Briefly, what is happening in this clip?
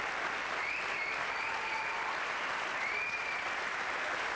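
Theatre audience applauding steadily through a curtain call, a dense, even clapping that neither swells nor fades.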